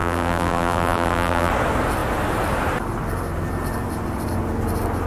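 City street ambience: a steady rush of traffic noise, which cuts at about three seconds to a quieter background with a low hum.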